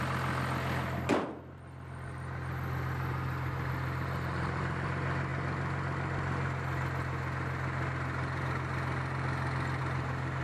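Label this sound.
car engine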